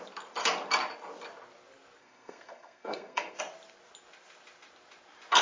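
Metal clinks and taps as a thin steel disc is handled and set into the jaws of a cast-iron bench vise. They come in a few short clusters, the loudest near the end.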